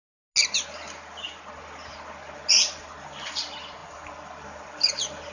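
Green-cheeked conures giving short, sharp chirping calls, about half a dozen scattered through, over a steady low hum.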